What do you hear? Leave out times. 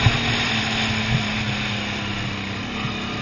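Quad bike (ATV) engine running under way on a dirt track, its pitch shifting a little with the throttle.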